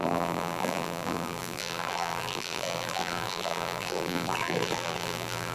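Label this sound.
sponge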